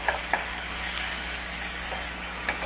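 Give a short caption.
Thin-shaved chicken and steak sizzling steadily as they fry in a nonstick skillet, stirred with a wooden spatula that taps and scrapes against the pan now and then.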